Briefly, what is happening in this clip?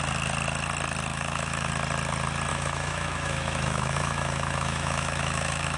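Engine of a new AGROTK ride-on tracked mini skid steer loader running steadily while the machine is driven and its bucket raised.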